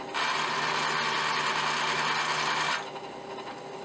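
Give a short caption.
Bench drill press running steadily.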